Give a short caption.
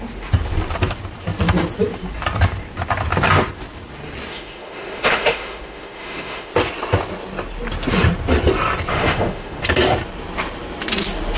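Scattered clicks and knocks of the plastic floor-nozzle housing of a cordless stick vacuum being handled and taken apart.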